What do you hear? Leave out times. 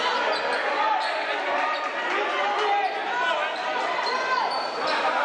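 A basketball being dribbled on a hardwood gym floor during play, with sneakers squeaking and crowd chatter filling the large, echoing gym throughout.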